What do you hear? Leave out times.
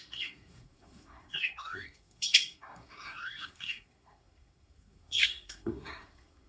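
Budgerigars chirping and chattering in short, scattered calls.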